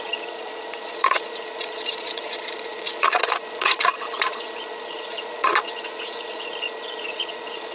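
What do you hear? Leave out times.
Dishes being hand-washed at a kitchen sink: plastic containers and a bowl scrubbed and rubbed under the tap, with sharp knocks and clinks as items are set down and handled, over a steady hum.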